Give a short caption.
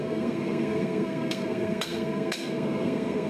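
Hammer blows on red-hot steel at the anvil, many sharp strikes in uneven runs, forging a blade tip.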